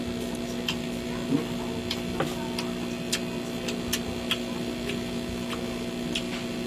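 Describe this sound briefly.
Steady electrical hum under scattered small clicks and taps of eating: skewers and spoons knocking against glasses and plates, and chewing.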